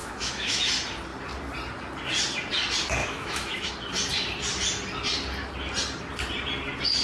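A latex-gloved hand rubbing a wet ginger-garlic and lemon marinade onto raw fish steaks on a plate: repeated soft squelching and rubbing strokes, with a couple of light taps on the plate.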